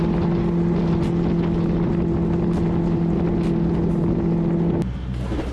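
Yamaha outboard motor on a jon boat under way: a steady, unchanging drone over rushing noise. It ends abruptly about four and a half seconds in.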